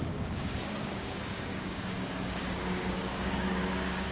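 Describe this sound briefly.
Road traffic at a busy junction: cars passing.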